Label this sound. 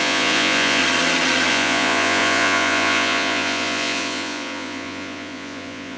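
paramotor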